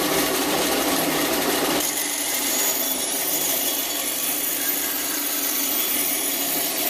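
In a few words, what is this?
bandsaw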